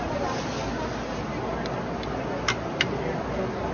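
Steady background murmur of an open-air restaurant, with two sharp clicks close together near the end.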